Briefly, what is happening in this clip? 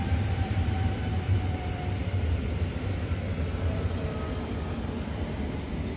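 EN57AL electric multiple unit pulling into a station and slowing. Loud running noise with a whine that falls in pitch as it slows.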